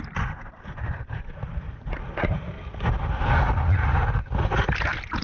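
Sea water splashing over an action camera as it plunges under the surface, then muffled underwater rushing and gurgling against the housing. Splashing crackles again near the end as it breaks back out into the air.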